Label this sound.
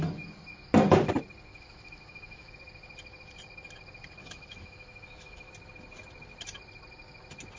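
metal parts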